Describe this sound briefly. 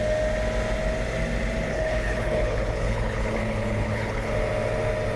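Caterpillar 769C off-highway haul truck's V8 diesel engine running under load, heard from inside the cab, with a steady whine over the engine note.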